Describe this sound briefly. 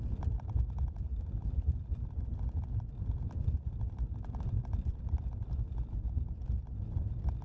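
A car driving, with a steady low rumble of road and engine noise and frequent small irregular knocks from the tyres on a rough road surface.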